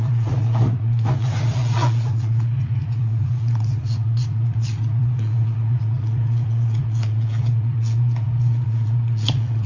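Pokémon trading cards being flipped and slid against one another in the hands, with short papery clicks and rustles scattered through. A steady low hum runs underneath.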